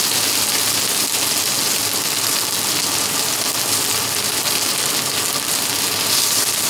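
Chicken wings and buttered corn sizzling steadily on a hot flat-top griddle.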